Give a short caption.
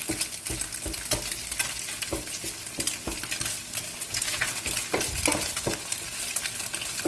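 Eggs frying in hot oil in a non-stick pan, sizzling and crackling steadily, while a wooden spatula stirs and scrapes them against the pan with many short clicking strokes.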